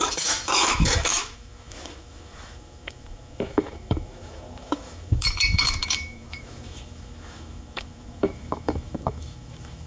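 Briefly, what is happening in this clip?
Steel clutch plates of a Dana 44 Powr-Lok limited-slip differential clinking against each other and the differential case half as they are laid into the clutch pack by hand. The clinks are irregular and come in small clusters, some with a light metallic ring, with quiet gaps between.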